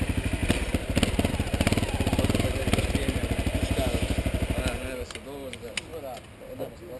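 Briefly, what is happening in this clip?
Honda CRF250M's single-cylinder four-stroke engine heard onboard at speed.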